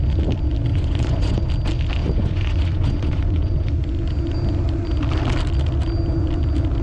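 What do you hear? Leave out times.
Wind rumbling on the microphone of a camera carried on a moving bicycle, with steady road and tyre noise and frequent small clicks and knocks.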